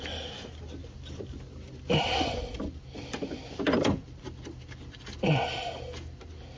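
Hands and tools working metal parts inside a car door while fitting a window regulator bolt that will not catch its thread: small clicks, two short scraping rushes and one sharp metallic knock just before the middle. A faint low hum runs underneath.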